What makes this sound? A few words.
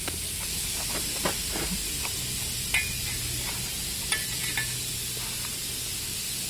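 metal handling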